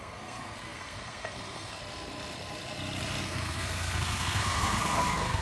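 Dual-sport motorcycle approaching at road speed, its engine growing steadily louder as it nears.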